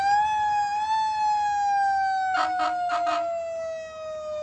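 Fire engine siren wailing: one long tone that climbs to a peak about a second in, then slowly coasts down in pitch, the way a mechanical siren winds down. A few short blasts sound over it a little past halfway.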